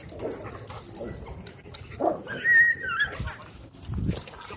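Dogs playing, with one dog giving a short, high-pitched whine about halfway through, amid lower dog noises. Dull low thumps follow near the end.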